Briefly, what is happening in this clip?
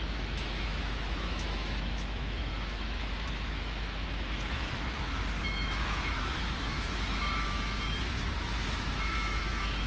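Union Pacific Big Boy 4014 steam locomotive working up a mountain grade: a steady, unbroken roar of exhaust and running gear.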